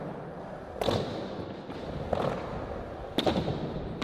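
Skateboard rolling on a concrete floor, with sharp board clacks about a second in, again a little past two seconds, and a close pair near the end.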